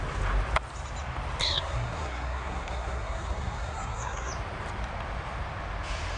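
Outdoor ambience: a steady background hiss with low rumble. Over it, a bird gives a short high chirp about one and a half seconds in and a quick run of four high, falling chirps about three and a half seconds in. Two sharp clicks come near the start and near the end.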